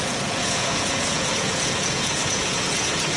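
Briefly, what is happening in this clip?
Denyo D-type engine welder's two-cylinder diesel engine running steadily.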